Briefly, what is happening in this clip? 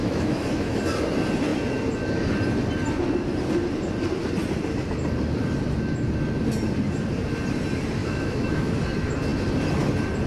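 Double-stack intermodal freight train rolling past, its well cars' wheels rumbling and clicking on the rails in a loud, steady noise.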